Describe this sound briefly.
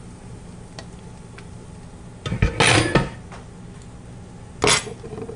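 Eggs sizzling faintly in bacon grease in a Sunbeam electric fry pan, broken by a handful of sharp clinks and clatters of utensils, pan and china plates.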